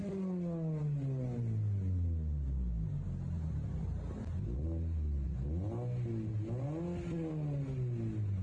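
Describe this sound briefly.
Mazda CX-5 engine through an aftermarket muffler exhaust, idling steadily.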